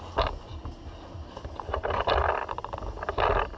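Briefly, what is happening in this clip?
Camera being handled and moved on a workbench: irregular scrapes, knocks and bumps.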